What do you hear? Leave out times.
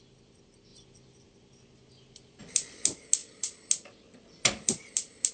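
Kitchen handling sounds: a faint steady hum.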